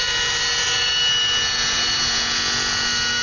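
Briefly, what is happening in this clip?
Minicopter Heli-Baby electric RC model helicopter with a Plettenberg motor in flight: a steady motor-and-gear whine of several high tones over the noise of the rotors.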